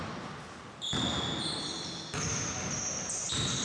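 Basketball dribbled on a wooden gym floor, about one bounce a second, echoing in the large hall.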